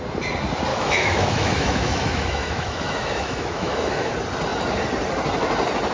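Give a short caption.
Amtrak Southwest Chief passenger train arriving.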